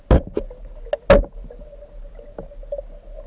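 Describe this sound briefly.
Underwater sound of a strong river current heard from a submerged camera.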